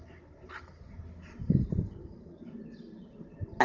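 Siberian husky digging and playing in sand: faint scuffing, and a couple of short low sounds from the dog about halfway through. Just before the end, a louder, steady pitched dog whine cuts in.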